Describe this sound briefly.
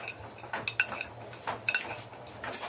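LG Direct Drive front-loading washing machine in its wash cycle: the drum tumbles a sudsy load with a low motor hum and frequent clicks and clinks as the laundry drops.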